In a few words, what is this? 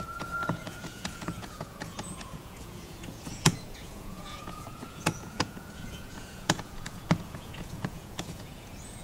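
screwdriver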